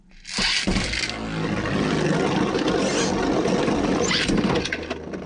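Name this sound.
spinning top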